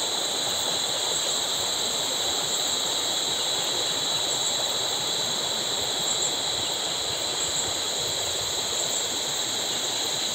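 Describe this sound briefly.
Steady chorus of insects, a constant high-pitched buzz in two bands with faint regular pulses, over a soft even rush of stream water.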